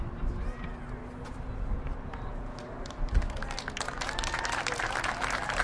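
Scattered hand clapping from a small crowd, thickening about halfway through, over a low rumble and faint talk nearby.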